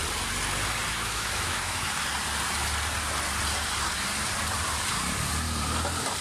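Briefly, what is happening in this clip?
Fast, muddy stream rushing over stones.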